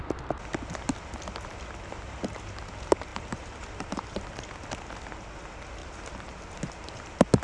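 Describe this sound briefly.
Heavy rain falling steadily, with many sharp, irregular taps of drops scattered through it.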